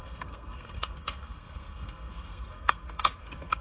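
Racing harness straps being adjusted: scattered light clicks and rattles from the metal adjusters and buckle hardware, with a quick cluster of them near the end, over a steady low background rumble.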